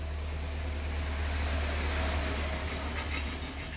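A low rumbling noise with a hiss over it that swells over the first two seconds or so and then fades.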